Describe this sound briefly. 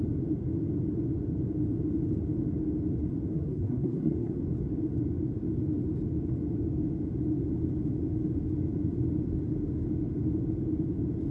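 Steady cabin noise inside a Boeing 737-800 on approach: its CFM56-7B turbofan engines and the airflow over the fuselage make an even, unbroken rumble, with faint steady whine tones above it.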